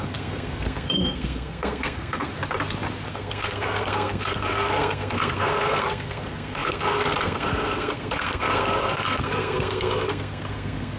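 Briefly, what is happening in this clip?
Rotary telephone being dialled.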